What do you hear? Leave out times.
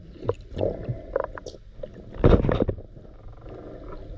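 Muffled water sloshing and gurgling.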